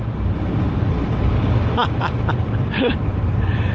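Steady low hum of an idling diesel engine. A couple of short voice sounds and faint clicks come about two and three seconds in.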